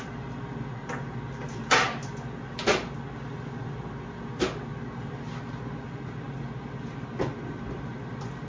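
Air fryer running with a steady fan hum, broken by four sharp clatters of kitchenware being handled at the counter, the loudest two about one and a half and two and a half seconds in.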